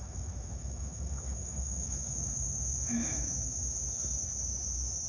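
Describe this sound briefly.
Steady high-pitched insect chorus shrilling without a break, over a low steady hum. A few brief soft sounds break in.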